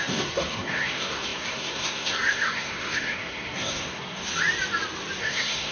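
Thin plastic bag crinkling and rustling as it is untied and pulled open by hand. Short high chirps sound now and then behind it.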